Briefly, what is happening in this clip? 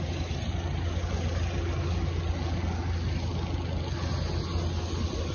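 Steady low engine hum of small snow-plow utility vehicles running as they clear the street, over a soft hiss.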